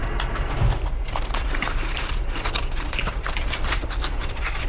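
Paper wrapping being torn and peeled off a plastic stroller-wagon wheel: crinkling and tearing with many scattered plastic clicks, and a louder rustle near the end.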